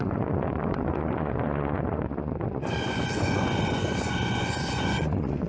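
York split air conditioner's indoor unit fan running with a steady whir of air. About halfway through, a high whine of several steady tones joins in for two seconds or so, then drops away.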